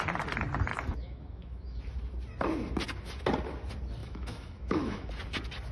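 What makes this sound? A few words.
tennis ball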